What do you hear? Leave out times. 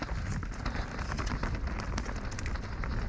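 Mountain bike descending a dirt singletrack at speed: heavy wind buffeting on the action camera's microphone, with a steady stream of quick clicks and rattles from the bike over the bumpy ground.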